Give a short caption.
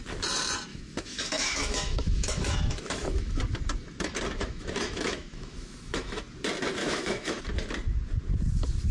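Dishes and utensils clinking and knocking in an irregular run of sharp clicks, over a low rumble.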